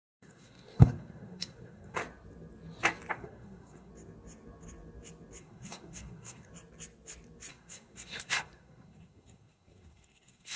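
Pencil point on paper making short, quick strokes, a steady series of light scratches about three a second. A single sharp knock about half a second in.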